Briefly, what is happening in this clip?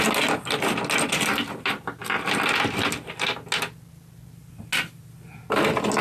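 Small plastic toy accessories clattering and clicking against each other as a hand rummages through a pile of them.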